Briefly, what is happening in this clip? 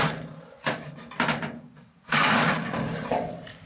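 Metal clunks and knocks of an air filtration unit's motor-and-fan housing coming loose and being handled inside its sheet-metal cabinet.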